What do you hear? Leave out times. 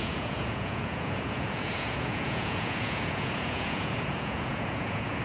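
Steady outdoor noise: wind on the microphone over a distant low rumble of traffic.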